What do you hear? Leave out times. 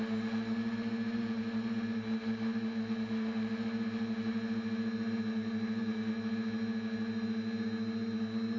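H-frame quadcopter's electric motors and propellers whining, heard up close from its onboard camera.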